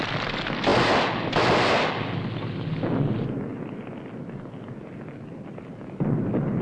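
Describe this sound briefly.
Battle gunfire on an old film soundtrack: long bursts of rapid machine-gun fire mixed with rifle shots.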